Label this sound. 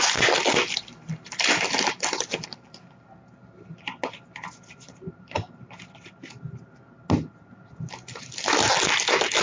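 card pack wrapper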